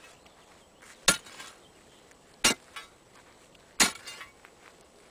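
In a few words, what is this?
digging bar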